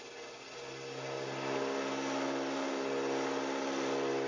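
Small vertical milling machine taking a cut along a bright mild steel plate under power feed: a steady hum with several pitched tones, growing louder over the first second or two and then holding steady.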